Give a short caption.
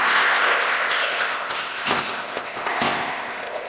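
Basketball game in an echoing sports hall.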